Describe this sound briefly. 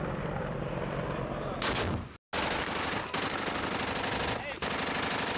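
Sustained automatic small-arms fire in a firefight, loud and dense, in several stretches broken off by abrupt cuts.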